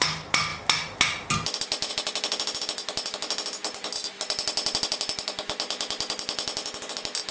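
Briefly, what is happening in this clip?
Hot steel being forged on an anvil with hammer blows. It opens with a quick, dense run of strikes.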